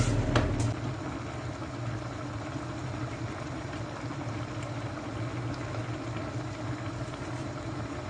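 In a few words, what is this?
cooking pot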